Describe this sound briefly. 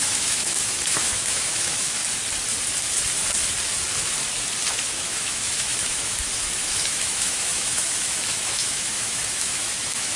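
Freezing rain falling steadily through ice-coated trees, an even hiss with scattered sharp ticks of drops and ice striking branches and leaf litter.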